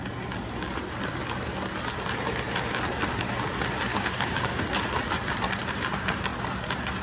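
Märklin HO model train's coaches rolling past on the track: a steady whir with rapid clicking of metal wheels over the rails. It grows louder through the middle as the coaches pass close, then eases off.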